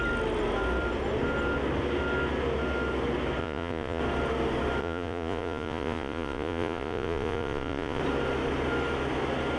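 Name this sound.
bulldozer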